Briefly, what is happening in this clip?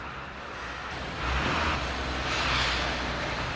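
Street traffic noise.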